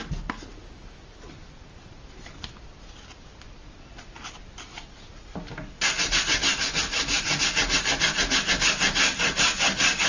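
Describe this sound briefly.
Bristle brushes scrubbing the old leather panel of a fireplace bellows.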